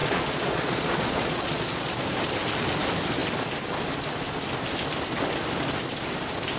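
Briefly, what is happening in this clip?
Marble-sized hail falling with rain onto a concrete driveway: a dense, steady hiss of countless small impacts.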